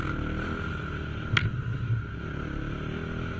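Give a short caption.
Dirt bike engine running as the bike rides a rough, wet trail.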